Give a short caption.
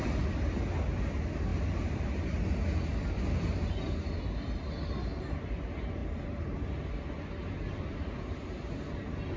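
Inside an R142A subway car running between stations.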